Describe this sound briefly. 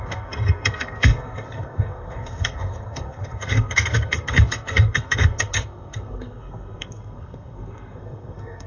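Small metal parts of a Stirling engine model kit clicking and clinking as they are handled and fitted to the engine body, with an Allen key tapping against the metal. The clicks come irregularly, in busy clusters.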